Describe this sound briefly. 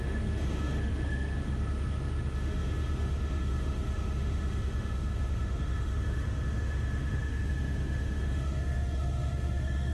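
Helicopter cabin noise in level flight: a loud, steady low drone from the rotor and engine, with several thin, steady high whining tones from the turbine held over it.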